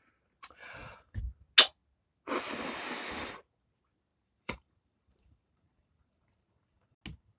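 A few scattered sharp clicks and knocks close to the microphone, with about a second of breathy hiss a little before halfway, the loudest click just before it.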